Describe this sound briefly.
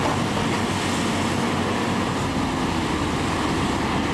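Diesel engines of hydraulic excavators and a dump truck running steadily under working load, with no breaks.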